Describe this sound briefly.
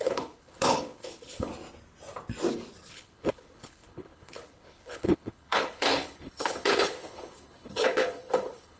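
Small metal tins with lids being handled: lids clacking on and off, tins set down on a hard surface, and wrapped tea sachets rustling as they are dropped in.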